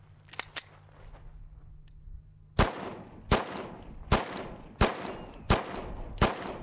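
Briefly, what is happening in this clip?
Glock 19 Gen 4 9mm pistol firing Winchester USA Forged steel-cased ammunition.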